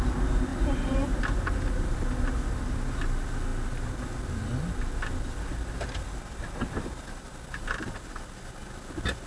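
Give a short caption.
Car engine and road noise heard from inside the moving car's cabin.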